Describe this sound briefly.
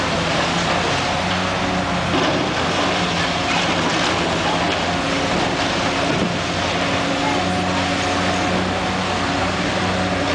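High-reach demolition excavator running as its long boom works at a concrete building, the engine note shifting up and down as the load changes, over a steady din of machinery.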